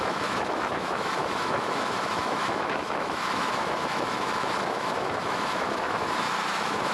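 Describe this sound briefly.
Strong wind rushing over the microphone and through a fully burning house fire: a loud, steady rush with constant small flickers, over a steady engine hum.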